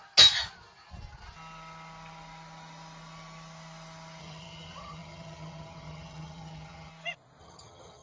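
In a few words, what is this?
robot vacuum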